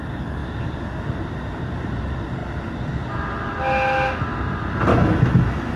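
Steady running rumble of a train heard from inside the carriage. A little past the middle a train horn sounds once for about a second, and just after it the rushing noise swells louder.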